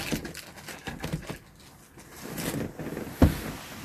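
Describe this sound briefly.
Crinkly rustling in irregular stretches, with a few sharp clicks.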